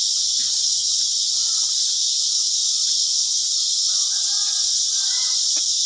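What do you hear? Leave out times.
Loud, steady insect chorus: a high, even buzz with a faint regular pulsing on top. A few faint short calls and clicks sound over it.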